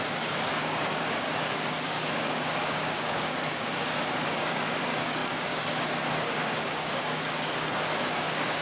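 ECH Will paper sheeter running with several paper webs feeding over its rollers: a steady, dense rushing noise with a faint low hum, cutting off suddenly near the end.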